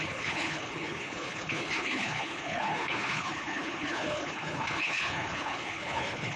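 Kitchen knife cutting through a log of soft dough and tapping and scraping on a stone countertop: a series of short, irregular taps and scrapes, one with each cut.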